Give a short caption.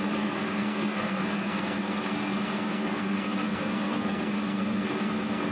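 SM-D50 anti-smog gun running: its large fan drives a water-mist plume, giving a steady low hum over a constant rushing hiss.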